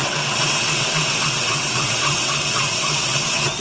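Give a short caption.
Power drill with a hole saw cutting through a clear plastic cover.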